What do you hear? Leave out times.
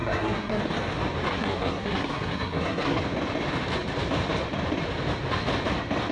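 Freight train tank cars rolling past close by: steel wheels clattering over the rail joints in a steady, loud clickety-clack and rumble.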